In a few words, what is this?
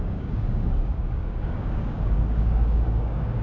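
vehicle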